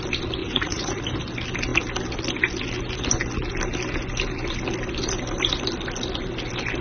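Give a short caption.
Thin streams of water pouring from a row of holes in a metal pipe onto leafy greens in a plastic tray: a steady trickling splash with many small irregular splashes as a budgie bathes under the streams.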